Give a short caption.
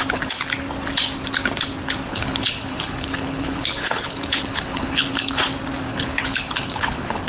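A man eating braised fish: wet chewing, lip smacks and frequent sharp mouth clicks in an irregular run, with no talking.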